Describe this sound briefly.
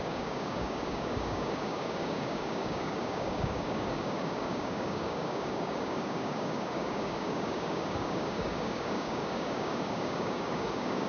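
Mountain river rushing over rocks in a gorge below, a steady even roar of white water.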